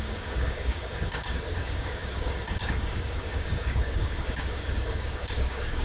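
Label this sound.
computer mouse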